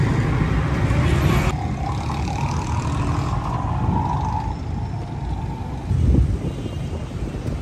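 Street noise with a steady low traffic rumble, a wavering mid-pitched tone for a few seconds after the start, and a dull thump about six seconds in.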